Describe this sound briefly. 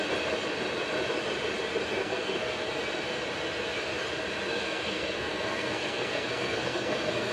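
A Union Pacific coal train approaching and crossing an overhead bridge.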